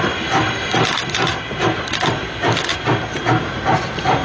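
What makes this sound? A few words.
steam locomotive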